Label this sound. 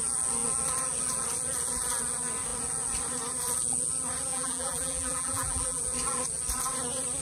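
honeybee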